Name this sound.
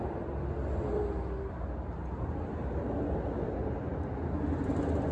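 engine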